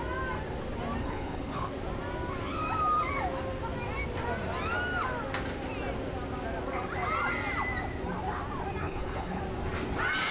Soundscapes > Other
250805 194455 Kids enjoying the Drop Tower
Kids enjoying the drop tower. Recorded in August 2025, at the outdoor area of Mall Of Asia (manila, Philippines), with a Zoom H5studio (built-in XY microphones). Fade in/out applied in Audacity.
ambience, amusement, atmosphere, children, drop-tower, fairground, field-recording, fun, funfair, funny, kids, laugh, laughing, Manila, Philippines, scream, screaming, shout, shouting, soundscape, teen-agers, yell, yelling